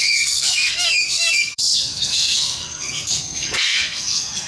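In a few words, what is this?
birds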